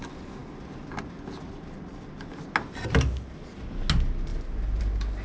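A few light clicks and knocks of plastic and metal scale parts being handled, with a low handling rumble from about three seconds in.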